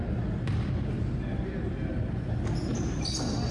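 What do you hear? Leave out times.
A basketball bouncing on a hardwood gym floor, with shouting voices of players and spectators echoing in a large gymnasium.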